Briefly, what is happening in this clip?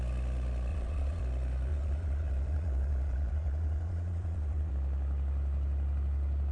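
Caterpillar D6D bulldozer's six-cylinder diesel engine running steadily as the dozer pushes hard clay, a deep continuous drone.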